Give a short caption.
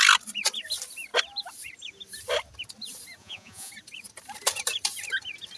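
Francolin (teetar) hen and chicks calling: short, scattered chick calls and soft clucks, mixed with small clicks of pecking on gravel.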